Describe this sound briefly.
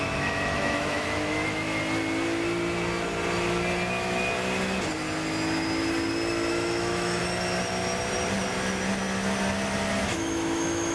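Porsche 997 GT3 Cup's flat-six engine heard from inside the cockpit at full racing pace.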